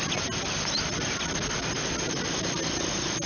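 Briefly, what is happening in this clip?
Steady, high-pitched chorus of insects, one continuous shrill band with no breaks, over a faint low background rumble.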